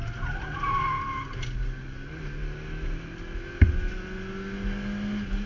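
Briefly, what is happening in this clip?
Car engine revving up and falling back in the cabin as the car is driven hard through tight turns, with the tyres squealing in the corners.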